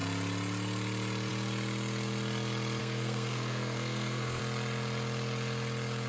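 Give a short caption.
Dodge Dakota's V8 engine held at high revs through a long burnout, the rear tyres spinning in their own smoke.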